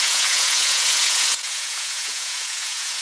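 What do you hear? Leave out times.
Batter-coated squid deep-frying in hot oil in a wok.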